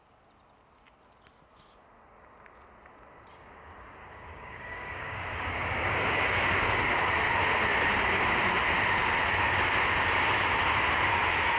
Sound effects > Vehicles
German High-speed Train ICE passing sound
Two German highspeed trains type ICE 4 are passing. Recorded on a summer morning using a Rode wireless Go II sender close to Karlsruhe, Germany.
highspeed, passenger-train, railway